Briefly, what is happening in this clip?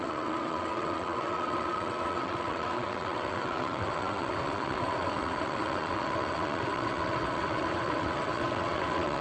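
Sur-Ron X electric dirt bike riding: its motor and drivetrain whine over tyre and wind noise.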